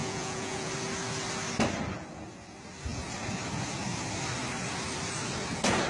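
Two loud blasts about four seconds apart from gas cylinders exploding in a burning vehicle. The second blast throws up a large fireball.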